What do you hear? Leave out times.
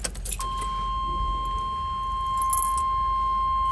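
Ignition key being turned in an OBS GMC pickup's steering column with the engine off, keys jangling and clicking.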